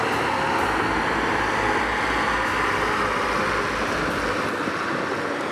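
Fendt tractor pulling a loaded Joskin dump trailer past on gravel: the engine runs steadily under a loud, even rush of tyre and gravel noise, a little quieter near the end.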